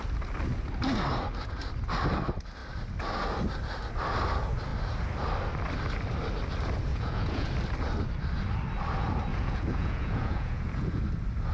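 Wind rushing over the microphone of a camera carried on a mountain bike ridden fast down a trail, over a steady low rumble, with the bike clattering irregularly over rough ground.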